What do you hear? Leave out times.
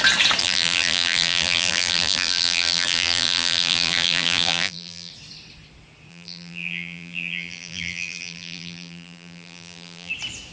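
Rice kibbeh deep-frying in hot oil in a cast-iron pan.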